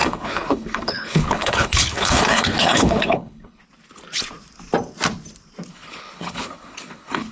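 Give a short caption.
Metal clinking and clattering as steel wire rope clips and locking pliers are handled against a bulldozer's steel winch cable while a cable loop is clamped.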